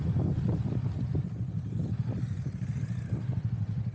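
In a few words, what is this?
motorcycle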